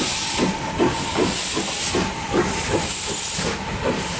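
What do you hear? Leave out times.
Ivatt class 2MT 2-6-2 tank steam locomotive pulling away with its train.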